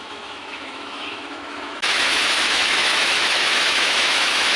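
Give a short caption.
Oxy-acetylene welding torch, fed with acetylene from a carbide generator, hissing steadily as its flame melts aluminium filler into a cracked oil drain bolt hole on a motorcycle crankcase.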